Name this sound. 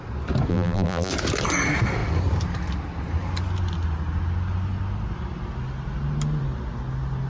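handling noise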